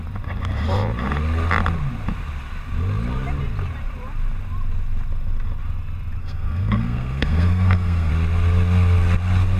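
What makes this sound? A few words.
UTV engine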